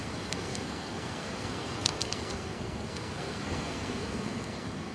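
Light wooden clicks and taps as thin sticks are laid across stones over a charcoal fire, the clearest about two seconds in, over a steady rushing background noise.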